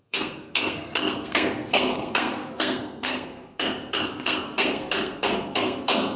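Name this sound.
hammer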